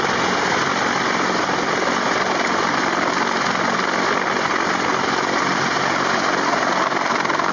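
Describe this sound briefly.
Marine Corps CH-53 heavy-lift helicopter hovering low overhead with a sling load line beneath it, its rotor noise loud and steady.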